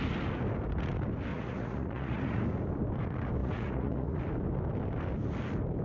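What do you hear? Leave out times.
Wind buffeting the microphone, with the rushing hiss of sliding fast over snow. Both are loud and steady.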